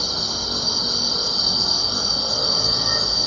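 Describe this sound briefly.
Steady chorus of grass insects: a continuous high, finely pulsing trill with a fainter, higher band above it, going on without a break.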